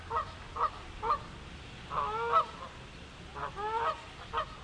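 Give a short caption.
Canada geese honking.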